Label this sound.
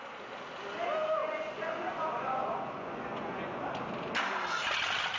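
car engine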